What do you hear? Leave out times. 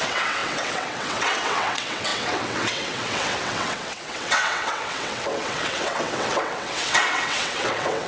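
Metallic clicks and clatter of screws being fitted into a PC case's metal panel by hand.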